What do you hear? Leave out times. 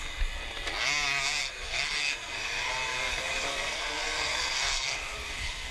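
Tomos moped's small two-stroke engine revving hard at race pace, its pitch dropping and climbing sharply as the throttle is closed and opened through the turns.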